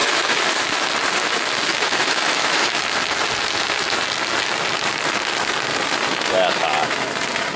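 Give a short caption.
Old pyrotechnic fountain composition burning in a heap, throwing out sparks.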